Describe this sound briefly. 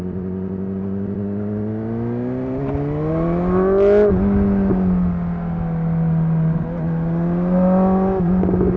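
BMW S 1000 XR's inline-four engine through a Cobra slip-on exhaust with the dB killer removed, being ridden: the revs climb and fall several times.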